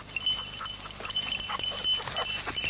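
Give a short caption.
A small bell on a hunting dog's collar jingling on and off as the dog works through the scrub.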